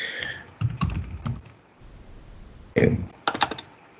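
Computer keyboard keystrokes and clicks, a short run about a second in and another near the end.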